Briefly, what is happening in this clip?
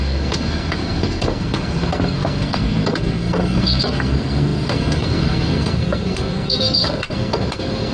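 Cleaver and knife strokes on a wooden chopping block as goat meat is cut, a string of irregular sharp knocks.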